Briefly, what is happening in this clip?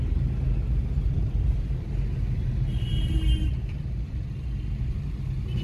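Road noise inside a taxi's cabin: a steady low rumble of the engine and tyres in traffic.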